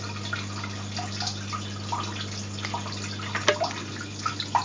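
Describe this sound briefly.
Aquarium water trickling and dripping in many small irregular drops over a steady low hum, typical of a running aquarium filter and pump.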